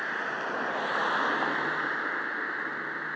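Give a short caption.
A car driving past.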